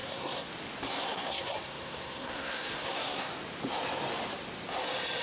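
A hairbrush pulled through long, static-charged hair: a series of soft, scratchy swishes at uneven intervals, one stroke after another.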